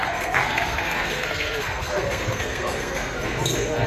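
Voices of players and spectators talking in a large gymnasium, with scattered thumps of a volleyball bouncing on the hardwood floor and a brief high squeak near the end.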